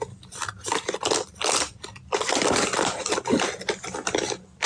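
Irregular rustling and clicking: a run of short, sharp noises with gaps between them.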